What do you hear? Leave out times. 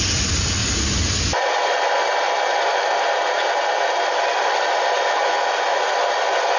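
Compressed-air gravity-feed spray gun hissing as blue acrylic paint goes onto truck cab doors, over a steady rush of air.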